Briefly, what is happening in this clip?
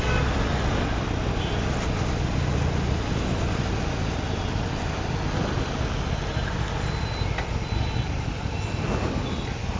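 Harley-Davidson Sportster 883's V-twin engine running steadily while riding in traffic, a low rumble under steady wind and wet-road tyre noise on the microphone.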